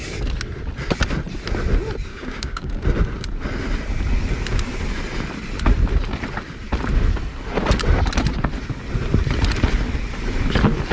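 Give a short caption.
Mountain bike riding fast down a rocky dirt singletrack: tyres rolling and crunching over dirt and rock, with frequent sharp knocks and rattles from the bike as it hits bumps. A steady low rumble of wind on the microphone runs underneath.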